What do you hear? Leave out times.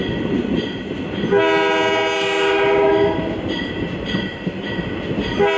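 Multi-note diesel locomotive air horn on 4212 blowing a crossing sequence.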